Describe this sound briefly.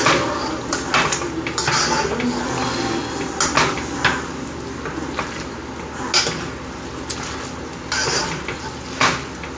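A utensil stirring and tossing spaghetti in a pot of sauce, knocking and scraping against the pot's sides at irregular intervals.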